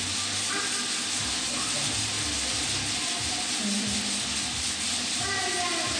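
Steady hissing rush of water flowing from an aquarium filter outlet.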